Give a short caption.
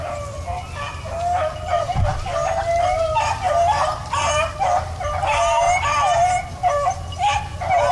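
Several beagles baying continuously, their voices overlapping, as they run a rabbit on its scent trail. A few sharp knocks stand out.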